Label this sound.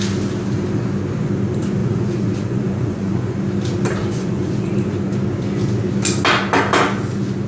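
flower arranging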